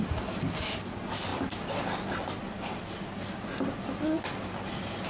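Paper and cardboard handling: soft rustles and light clicks as books and sheets are moved about inside a cardboard box.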